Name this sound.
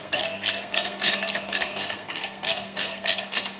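ratchet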